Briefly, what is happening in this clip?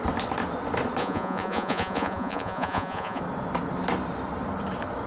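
Camera handling noise: irregular sharp clicks and taps over a steady low hum.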